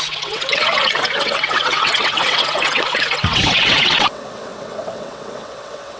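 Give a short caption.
Scuba diver's regulator breathing underwater: hissing inhalations with a thin whistle alternate with bubbling rushes of exhaled air, several breaths in a row.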